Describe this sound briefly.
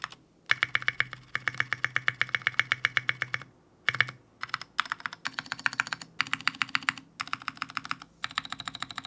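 Fast typing on a mechanical keyboard with lubed Cherry Ergo Clear tactile switches, a stainless steel plate and SA keycaps. The keystrokes come in quick runs, word by word.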